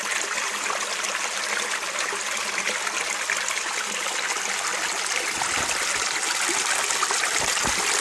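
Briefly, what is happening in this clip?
Shallow rocky stream babbling as water runs and splashes over stones.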